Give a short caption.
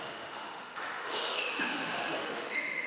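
Table tennis balls being struck by rackets and bouncing on the tables during rallies: short, sharp ringing pings, sometimes in quick back-and-forth runs, with pauses between points.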